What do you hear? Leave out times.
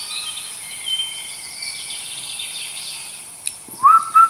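Birds chirping around the water.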